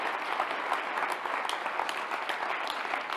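Audience applauding: many hands clapping steadily in a dense patter at the end of a talk.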